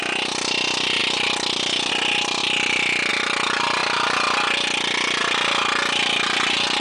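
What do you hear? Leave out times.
Planishing hammer running with rapid, steady blows on the sheet-metal fender fed between its dies, smoothing out the shrunk area of the ducktail.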